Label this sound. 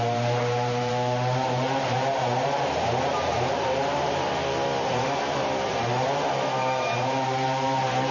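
sawmill machinery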